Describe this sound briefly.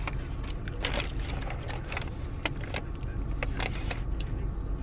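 Steady low rumble inside a car's cabin, with many short crinkles and rustles of McDonald's paper food packaging being handled.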